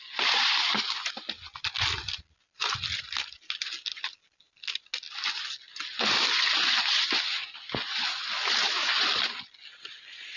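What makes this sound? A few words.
sugarcane leaves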